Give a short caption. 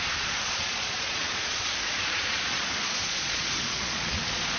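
Heavy rain pouring steadily in a thunderstorm.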